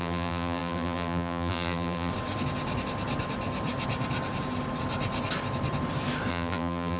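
Green Bambino crayon scratching steadily across paper as leaves are coloured in, with a few faint clicks.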